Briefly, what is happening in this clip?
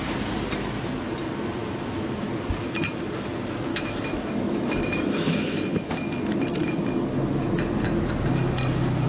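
Wire noodle strainer and chopsticks clinking against ceramic bowls as boiled noodles are shared out, in scattered light clicks over a steady low rumble.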